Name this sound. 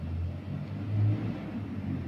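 rumble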